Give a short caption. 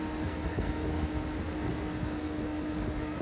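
Air-conditioned intercity bus at cruising speed, heard from inside the cabin: a steady rumble of engine and road noise.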